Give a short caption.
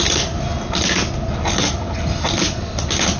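Fingerboard clacking and tapping against a wooden floor and a small box as tricks are tried, a dozen or so irregular sharp clicks and knocks.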